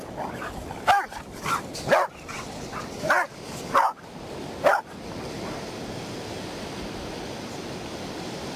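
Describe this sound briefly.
Dogs barking at play in short, sharp barks.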